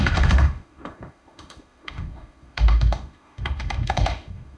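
Typing on a computer keyboard: a quick run of keystrokes at the start, a few scattered taps, then another fast run from about three seconds in.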